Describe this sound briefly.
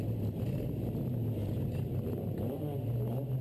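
The 1952 Streets Manning Special's Ford flathead V8 running loudly.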